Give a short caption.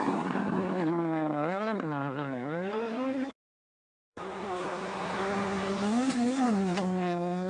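Rally cars at speed on snow-covered gravel stages, engines revving hard with the pitch repeatedly climbing and dropping through gear changes and lifts as the cars pass.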